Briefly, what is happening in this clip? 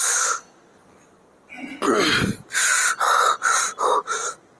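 A man grunting and exhaling forcefully through a set of slow press reps.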